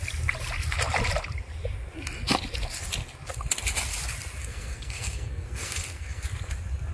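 A hooked fish splashing and sloshing in shallow pond water as it is played and pulled out on a bamboo pole, with scattered short knocks and rustles from the handling.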